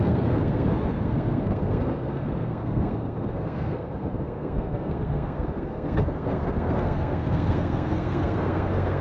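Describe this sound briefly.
Yamaha FZ150i's 150 cc single-cylinder engine running while riding, mixed with heavy wind rush on the action camera's microphone.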